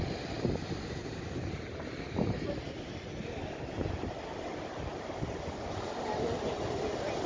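Steady low rumble of wind on the microphone mixed with the wash of surf breaking on the beach.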